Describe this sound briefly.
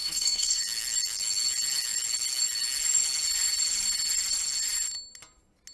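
Fishing reel drag screaming as a hooked fish takes line.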